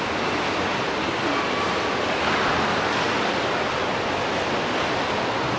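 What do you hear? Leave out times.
Steady rushing water noise of an indoor swimming pool in use, with no distinct splashes or knocks.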